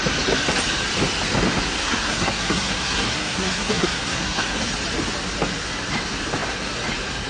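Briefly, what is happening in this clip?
Steam train hauled by LNER J27 0-6-0 locomotive 65894 pulling slowly past: a steady rush of steam and running noise.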